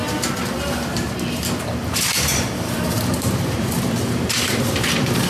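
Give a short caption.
A steady low hum with several brief noisy handling sounds over it.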